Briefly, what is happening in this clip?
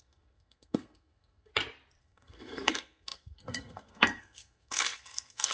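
Sea salt grinder being twisted.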